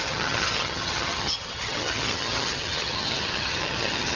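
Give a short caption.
Freight wagons of a coal train rolling past close by.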